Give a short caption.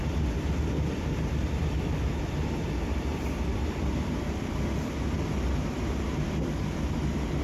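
Munich U-Bahn train running through a tunnel, heard from inside the passenger car as a steady low rumble.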